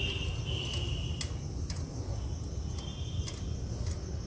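A few sharp metallic clicks from handling a motorcycle compression gauge and its hose while the adapter is fitted into the spark-plug hole, over a low steady hum. A faint high steady tone comes and goes twice.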